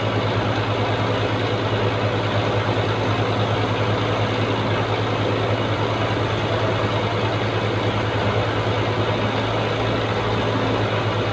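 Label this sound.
truck engine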